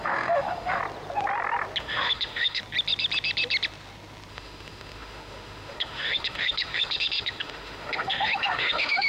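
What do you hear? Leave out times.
Wild birds calling.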